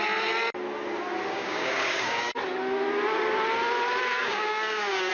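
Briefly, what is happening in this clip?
Racing motorcycles at speed, engines rising in pitch in steps as they change up through the gears and falling as they pass and brake. It comes as a series of short clips with abrupt cuts between them.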